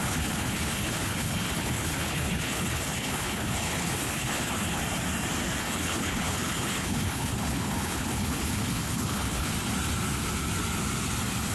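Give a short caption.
A twin-engine business jet's turbofan engines running at idle on the ramp: a steady jet roar with a high whine on top.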